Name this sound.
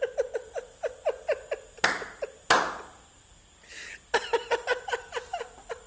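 laughter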